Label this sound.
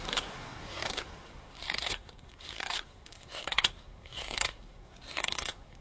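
knife cutting wood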